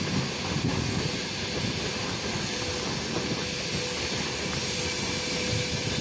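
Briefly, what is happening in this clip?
Wind buffeting the microphone over a steady distant rumble, with a faint steady hum.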